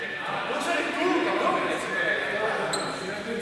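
Many young people's voices talking and calling over one another, echoing in a large sports hall, with a short sharp knock about two and a half seconds in.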